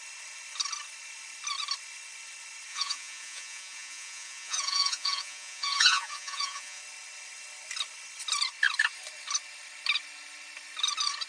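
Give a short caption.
Hot-air rework gun blowing steadily on full airflow as it heats the SIM slot to desolder it. Short, irregular scrapes and clicks come from a metal tool working against the circuit board.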